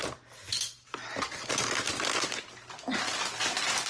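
Paper grab bag rustling and crinkling as it is handled and an item is put back into it, in a few loud spells, with a short sharp click about a second in.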